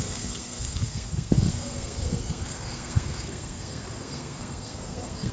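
An insect chirping faintly and evenly, about twice a second, over quiet outdoor background, with a few soft low thumps.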